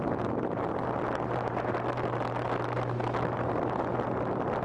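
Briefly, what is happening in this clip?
Motorboat engine running at a steady speed, a constant low hum under the rush of water past the hull, with wind buffeting the microphone.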